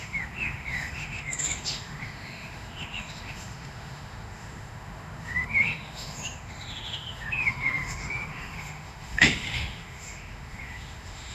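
Small songbirds chirping and singing in short trilled phrases over a steady low rumble. About nine seconds in, a single sharp knock is the loudest sound.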